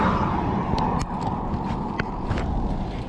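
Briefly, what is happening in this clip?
A car passing on the highway.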